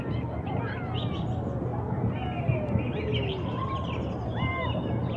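Park ambience: small birds chirping and twittering, with a steady low hum underneath.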